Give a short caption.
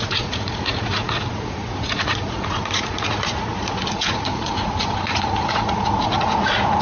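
Green-cheeked conure biting and tearing at a twisted printer-paper treat parcel: irregular crinkling, crackling and ripping of the paper.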